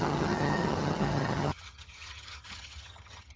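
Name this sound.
wheel loader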